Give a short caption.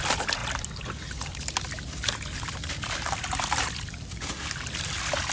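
Wet sand-cement chunks dipped and crumbled by hand in a tub of muddy water: water trickling and splashing, with many irregular gritty crumbles and splashes.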